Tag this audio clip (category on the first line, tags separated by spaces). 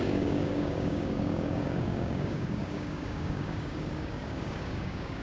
Soundscapes > Urban
soundscape engines honking horn traffic jeepney Philippines atmosphere highway motorcycle cars field-recording road vehicles trucks engine Santo-Tomas voices ambience motorcycles suburban car people